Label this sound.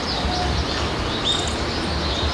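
bird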